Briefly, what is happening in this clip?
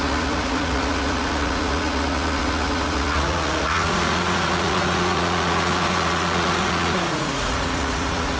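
Allis-Chalmers 220 tractor's turbocharged six-cylinder diesel engine, just started, running at a rough low idle.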